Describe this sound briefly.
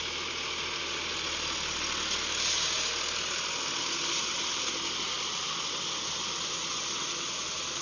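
Sonalika DI 745 tractor's three-cylinder diesel engine running steadily under load as it pulls a rotavator through flooded paddy mud, its pitch shifting slightly a few times.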